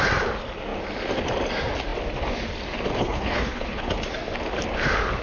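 Riding noise from a Yeti Arc hardtail mountain bike rolling over a gravelly dirt singletrack: tyres crunching on loose stones and small bumps, mixed with heavy wind rush on the bar-mounted camera's microphone. The sound cuts out abruptly near the end.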